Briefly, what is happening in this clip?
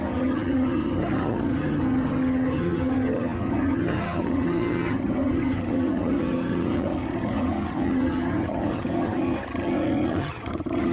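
2024 KTM 150 XC-W TBI's single-cylinder two-stroke engine being ridden hard, its revs rising and falling over and over as the throttle is worked.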